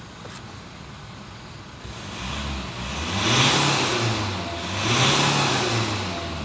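Mitsubishi Triton's 2.5-litre diesel engine idling in park, then revved three times from about two and a half seconds in, the engine note rising and falling with each rev.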